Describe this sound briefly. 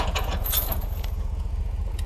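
Steel trailer safety chains and hitch hardware clinking and jangling as they are handled, in several separate bursts, over a steady low hum.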